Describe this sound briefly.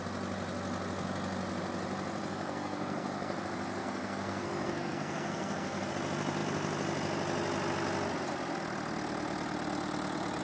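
Doe Triple-D tractor's twin Fordson Super Major four-cylinder diesel engines running as it drives closer, growing steadily louder.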